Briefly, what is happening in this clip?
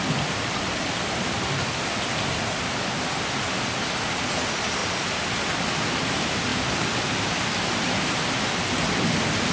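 Heavy rain falling steadily in a thunderstorm.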